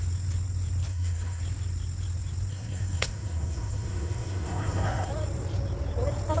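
Steady high-pitched insect drone over a low hum, with a single sharp click a little over two and a half seconds in. Faint voices come in during the second half.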